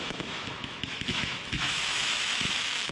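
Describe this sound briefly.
Aerial fireworks display: a dense run of shell bursts, with rapid bangs and crackling over a continuous hiss.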